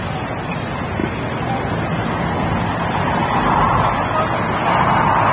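Insect chirping steadily in a high-pitched, evenly pulsed trill, about five pulses a second, fading toward the end.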